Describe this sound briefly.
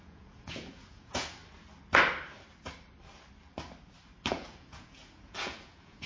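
Stiletto heels of leather high-heel boots clicking on a tile floor and crunching a crumbly pastry into crumbs underfoot.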